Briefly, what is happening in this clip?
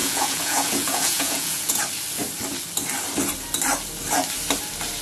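Onions, tomatoes and spices sizzling in hot mustard oil in a steel kadai, stirred with a steel spatula that scrapes repeatedly across the pan.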